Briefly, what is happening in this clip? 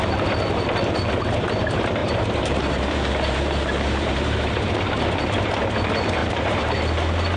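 Tiger II tank's Maybach HL 230 V-12 petrol engine running as the tank drives slowly on its tracks, a deep, steady engine sound with a dense noisy layer above it.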